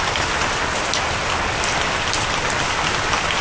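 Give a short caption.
Heavy rain falling steadily: a dense, even hiss of rain, with scattered sharp taps of individual drops striking a nearby surface.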